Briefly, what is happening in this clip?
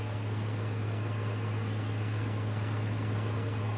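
Farm tractor engine running at a steady pace under load as it pulls a planter, a constant deep hum.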